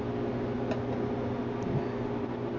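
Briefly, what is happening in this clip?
Harvest Right freeze dryer running in its drying cycle: a steady electrical hum with even, unchanging tones. A few light ticks as a metal tray is handled and set on a scale.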